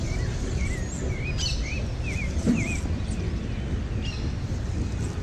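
Steady low outdoor rumble, over which a bird calls a run of about six short wavy notes in the first three seconds, with a few fainter chirps from other birds.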